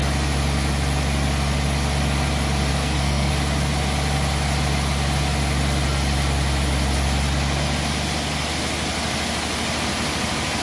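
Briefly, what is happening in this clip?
Large log bandsaw mill running with a steady, engine-like hum.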